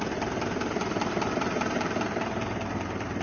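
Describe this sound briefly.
Small electric gear motor of a DIY toy tractor running steadily as the tractor drives, a dense rapid whirring rattle.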